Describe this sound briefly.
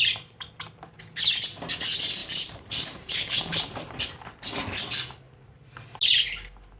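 Budgerigar chattering and squawking: clusters of short, harsh, high-pitched calls broken by brief pauses.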